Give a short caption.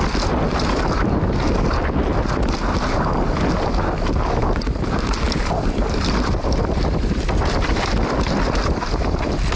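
Wind buffeting the microphone over the steady rumble, crunch and rattle of a mountain bike running fast down a rough dirt and rock trail, with many small knocks from the bike and tyres over the bumps.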